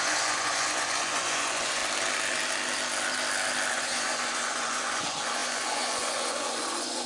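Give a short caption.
Bec-Kits electric motor drive of a motorised OO-scale Corgi Blackpool model tram, whirring steadily as the tram runs along the track.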